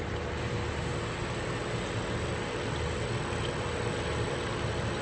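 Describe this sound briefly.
Small filament extrusion line running: a steady mechanical hum from its extruder drive and roller motors.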